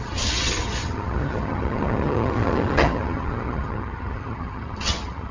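Curtains drawn back along their rail with a short swish, followed by two sharp clicks, one about halfway through and one near the end, as a window is handled.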